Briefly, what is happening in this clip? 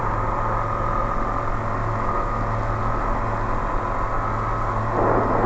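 Single-engine light aircraft's piston engine and propeller running steadily at climb power, heard from the cockpit just after takeoff.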